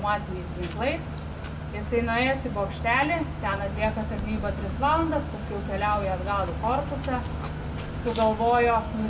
Vilnius, Lithuania, perimeter walk in Lukiskiai prison
Night excursion in recently closed Lukiskiai prison. Perimeter walk.